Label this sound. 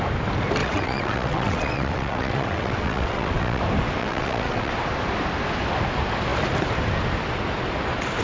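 ocean waves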